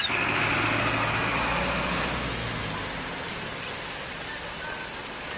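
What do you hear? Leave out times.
A truck driving through floodwater on a road: its engine hums steadily under a hiss of water thrown up by its tyres.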